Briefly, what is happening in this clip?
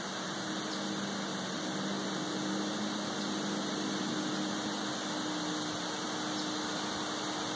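A distant engine droning steadily over a constant hiss.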